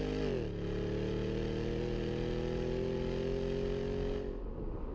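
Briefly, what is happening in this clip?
Holden Commodore SS V Ute's 6.2-litre LS3 V8, heard close at its twin exhaust tips. It gives a few sharp throttle blips, settles to a low rumble.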